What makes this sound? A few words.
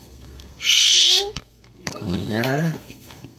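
shushing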